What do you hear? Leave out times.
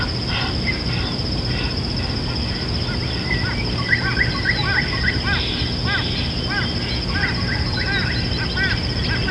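Birds calling.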